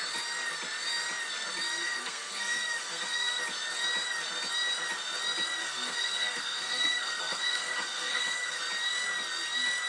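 Small electric motor of an RC tipper truck's tipping mechanism running steadily as it slowly raises the dump bed: a high-pitched whine with a slight, regular waver.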